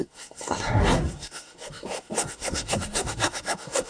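A brush's bristles rubbing quickly back and forth over gold leaf on a painted wooden surface, a faint rapid scratching, as the loose leaf is brushed off to reveal the stenciled design where the adhesive held it. A brief dull low thud about a second in.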